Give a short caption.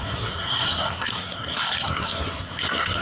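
Hands sloshing and groping in shallow muddy water.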